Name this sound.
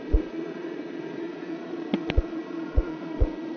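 compressed air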